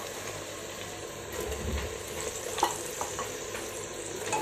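Chopped onions sizzling gently in oil in a pressure cooker, with a few soft knocks in the second half as raw mutton pieces go in.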